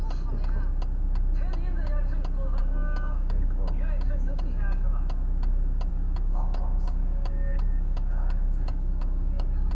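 Car turn-signal indicator ticking steadily, about three clicks a second, over the low hum of the idling engine.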